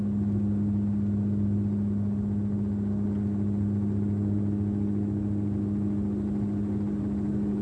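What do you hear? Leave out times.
Turboprop airliner's engine and propeller at takeoff power, heard from the cabin beside the propeller: a loud, steady drone with low humming tones.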